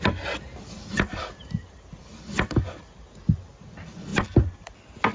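Chef's knife slicing a raw potato on a wooden cutting board: a series of sharp knocks as the blade goes through and hits the board, roughly one a second.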